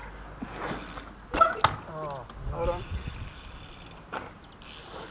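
A trials bike ridden over wet tarmac, with a couple of sharp knocks about a second in and a hiss of tyres later on, and a short voice-like cry in between.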